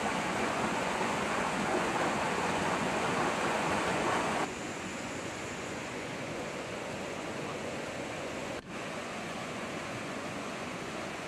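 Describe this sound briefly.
Shallow river rushing over rocks and boulders.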